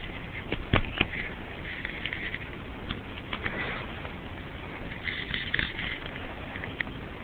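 Soft scratching and scattered light ticks on a fabric blanket from a kitten playing, with a couple of sharper ticks about a second in, over a steady hiss.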